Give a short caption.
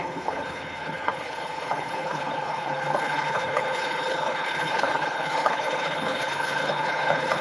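Twin-shaft shredder running, its cutter shafts turning with a steady hum and whine.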